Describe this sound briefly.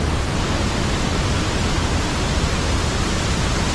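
Waterfall at Iguazu Falls.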